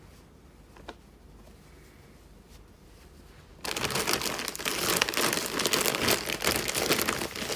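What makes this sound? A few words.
plastic bag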